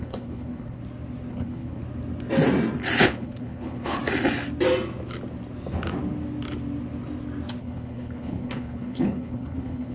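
Eating cold buckwheat noodles: two short slurps about two and a half and four and a half seconds in and a few light clicks, over a steady low hum.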